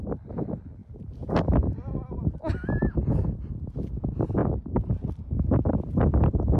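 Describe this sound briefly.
Wind rumbling and buffeting on the phone's microphone, with a person's voice breaking in now and then in short bleat-like bursts of laughter.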